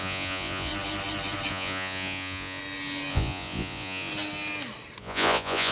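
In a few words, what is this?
fabric shaver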